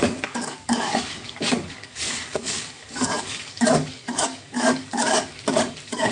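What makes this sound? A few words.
spatula stirring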